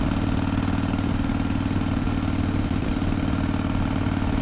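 Harley-Davidson Softail CVO Fat Boy's V-twin engine and exhaust running steadily while riding at cruising speed, with no change in revs.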